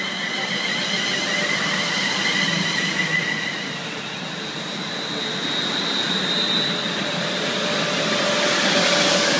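London Midland Class 350 Desiro electric multiple unit drawing into the platform and slowing. The wheels rumble under several wavering high-pitched whines, and it grows louder as the train comes alongside near the end.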